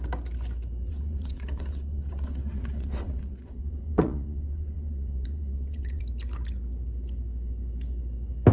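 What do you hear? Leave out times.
Silicone spatula stirring and pressing a thick, gummy cornstarch-and-sugar-syrup mixture in a stainless steel pan: wet squelching with irregular knocks of the spatula against the pan, three of them louder. A steady low hum runs underneath.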